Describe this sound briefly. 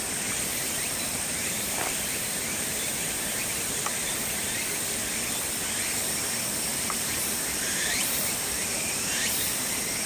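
Insects singing steadily at a high pitch over outdoor background hiss.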